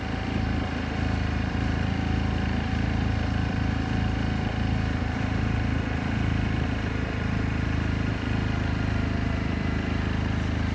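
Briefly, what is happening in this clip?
Yamaha Grizzly ATV engine running steadily under way.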